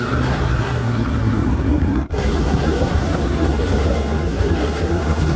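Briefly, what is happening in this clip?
Snowmobile engine running under throttle, its pitch rising and falling.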